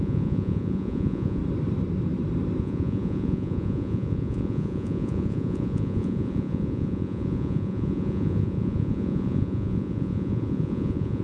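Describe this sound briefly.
Steady cabin noise inside a Boeing 737-800 on approach with flaps extended: the rumble of the CFM56 engines and the airflow past the fuselage, low-pitched and unchanging.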